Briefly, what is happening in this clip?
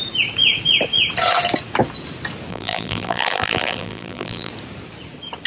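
Shovels scraping and striking into rocky dirt, a dozen or so separate strokes. Birds chirp throughout in short, quick runs of repeated notes.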